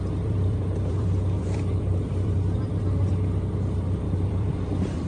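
Car engine running steadily, heard from inside the cabin as a low hum with a faint steady higher tone above it.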